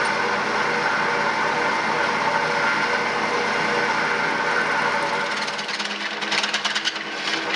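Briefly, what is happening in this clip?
Drill press driving a metal-cutting step bit through aluminum sheet: a steady motor hum with cutting noise.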